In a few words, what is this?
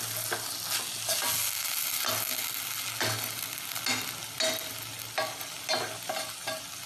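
stirring spatula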